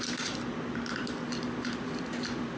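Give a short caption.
Light, irregular clicks and taps of small plastic parts and screws being handled as the white plastic case of a Sentry ADS-B receiver is pulled apart by hand.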